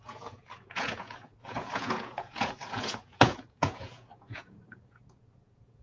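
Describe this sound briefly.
Rustling and crinkling noises in irregular bursts, with a few sharp clicks.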